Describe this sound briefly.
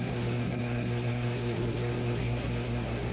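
Steady electrical hum with a buzz of evenly spaced overtones, unchanging throughout.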